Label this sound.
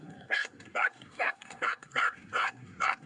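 dog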